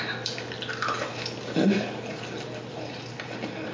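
Soft, wet chewing and mouth sounds of someone eating chicken wings close to the microphone, with a short louder mouth sound about two seconds in.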